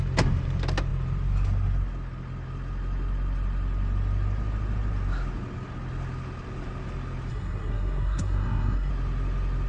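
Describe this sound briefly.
Truck engine running at low speed as it backs a dump trailer up a short distance, the rumble rising and easing, with a few clicks and knocks.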